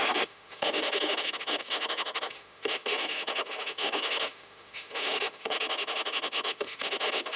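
Dry scratching in several short runs of quick strokes, with brief pauses between them.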